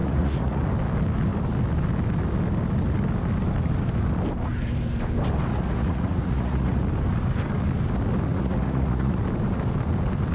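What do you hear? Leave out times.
Snowmobile engine running at speed across open snow, heavily buffeted by wind noise on the microphone.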